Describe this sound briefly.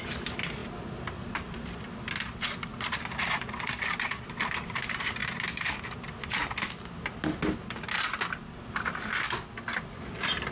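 Stainless-steel heat-treating foil packets being cut open with tin snips and crinkled apart, with knife blades clinking as they come out.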